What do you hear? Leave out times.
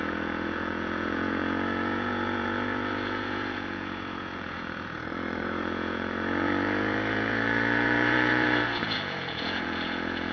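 Small trail motorcycle's engine running while riding a gravel track, its pitch rising and falling with the throttle.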